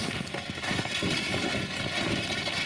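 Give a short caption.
Footsteps crunching through snow at a walking pace, with a steel wheelbarrow carrying a car battery being pushed along, its wheel rolling over the snow.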